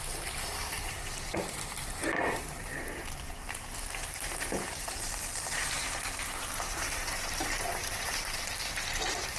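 Cornstarch-coated pork chops sizzling in hot oil in a stainless-steel skillet, a steady frying hiss. A few sharp clicks of metal tongs against the pan cut through it, the loudest about two seconds in.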